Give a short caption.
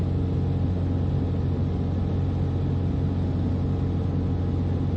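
Sonex light aircraft's engine and propeller droning steadily in cruise flight, heard from inside the canopied cockpit, with no change in pitch or power.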